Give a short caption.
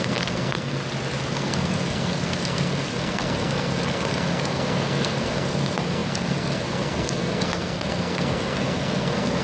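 Steady rain, with many irregular sharp ticks of drops striking close to the microphone, over a steady low hum.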